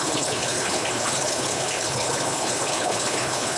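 Freshly pressed sake pouring in a steady stream from the outlet pipe of a sake press and splashing into the liquid pooled below.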